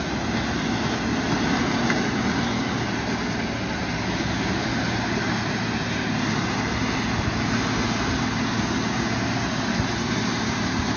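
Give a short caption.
Suzuki Grand Vitara's engine running under load as the 4x4 pushes through mud and shallow water, its note rising and falling, with the tyres splashing and churning through the mud.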